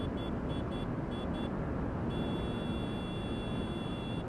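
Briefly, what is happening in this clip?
Wind rushing over the microphone.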